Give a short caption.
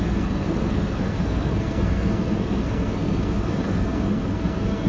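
Helicopter in flight heard from inside the cabin: a steady low rotor beat under the turbine's constant whine.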